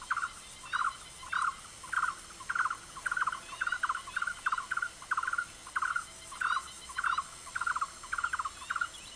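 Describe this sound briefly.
Green-billed malkoha at its nest.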